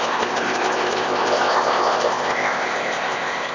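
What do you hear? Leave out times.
A 7¼-inch gauge miniature model diesel shunter with a riding truck runs past on the track, its wheels rumbling and clicking over the rails.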